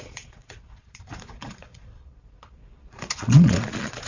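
Plastic crisp share bag crinkling as it is handled and rummaged in, faint scattered crackles at first and louder near the end.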